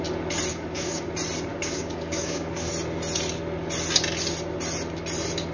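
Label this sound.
spray paint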